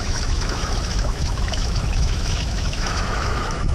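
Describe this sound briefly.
Water trickling and splashing from a paddle's strokes beside a stand-up paddleboard, over a low rumble of wind on the microphone.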